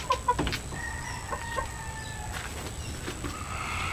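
Gamefowl clucking in their pens, with a rooster's long drawn-out crow starting about a second in. A few sharp knocks come near the start.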